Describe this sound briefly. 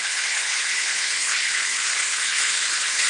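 N scale model freight train running along its track: a steady high whirring hiss from the locomotive's motor and the wheels on the rails, growing louder as the train draws near and passes.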